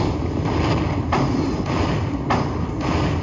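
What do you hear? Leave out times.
Buffalo Link slot machine's bonus tally sound as it collects its prize symbols and counts up the win.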